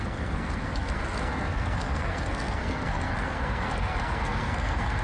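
Open fire of cardboard and scrap wood burning steadily: a low rush of flame with scattered faint crackles and pops.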